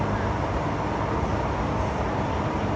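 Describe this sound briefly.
Metro train in motion heard from inside the passenger carriage: a steady rumble and hiss with a faint steady hum.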